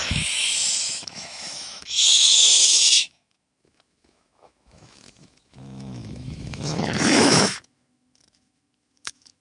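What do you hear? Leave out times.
A child's voice making monster noises for toy creatures: a long hissing roar, a pause.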